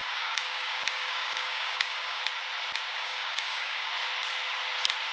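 TIG welding arc on a steel tube, hissing steadily with faint regular clicks about twice a second. Near the end it gives way to a different steady hiss.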